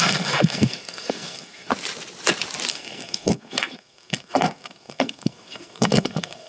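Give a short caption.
Handling and unpacking a cardboard software box: clear plastic wrapping crinkling and tearing, with scattered sharp taps and knocks as the box is moved about.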